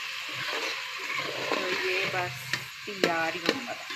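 Minced meat frying in oil in a metal pot, sizzling steadily while a steel spoon stirs it. In the second half the spoon scrapes and clicks against the pot several times. The keema is being browned until its water has dried off and the oil separates.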